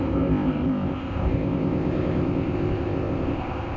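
Sinnis Terrain 125's small single-cylinder engine pulling away under the rider. Its pitch rises for about a second, drops briefly, then holds steady.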